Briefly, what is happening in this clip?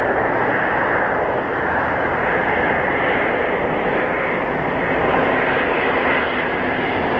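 Airbus A350-900's Rolls-Royce Trent XWB turbofan engines on final approach: a loud, steady jet-engine rumble.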